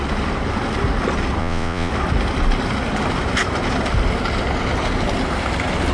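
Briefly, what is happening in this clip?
Steady outdoor rumble and hiss.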